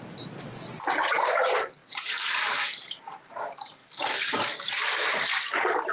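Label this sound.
running water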